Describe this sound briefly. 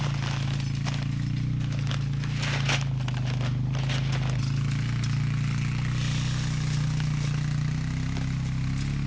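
Four-wheeler ATV engine idling steadily, with crinkling and crackling of plastic seed bags being handled over it.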